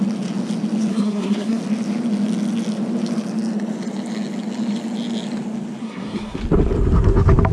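Many European hornets buzzing in a steady, even drone around their nest. From about six seconds in, a low rumble and knocks of the camera being moved and rubbed against the suit join the buzzing.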